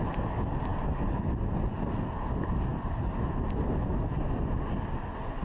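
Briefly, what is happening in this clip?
Wind rushing over a chest-mounted action camera's microphone while riding a bicycle along a road.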